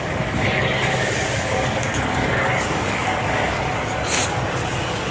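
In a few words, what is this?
vehicle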